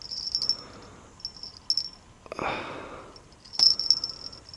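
Crickets chirping in short repeated bursts, with a soft rustle about two and a half seconds in.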